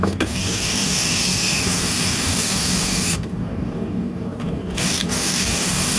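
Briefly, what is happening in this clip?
Electric drill boring into a forged steel piece held in a vise, its motor whining in two long runs with a short pause between.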